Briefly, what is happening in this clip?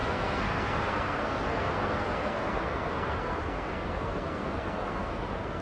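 Jet engine noise from a British Airways Boeing 767's Rolls-Royce RB211 engines as it slows on the runway after landing. It is a steady rushing sound that slowly fades.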